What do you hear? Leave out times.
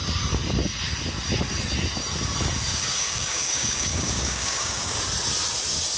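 Twin-jet airliner flying low overhead on final approach. Its engines give a steady rushing roar.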